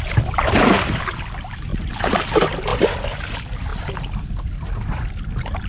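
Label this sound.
water splashing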